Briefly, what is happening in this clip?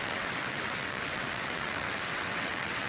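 Glacier-burst flash flood of muddy water and debris rushing down a river channel: a loud, steady, unbroken rush.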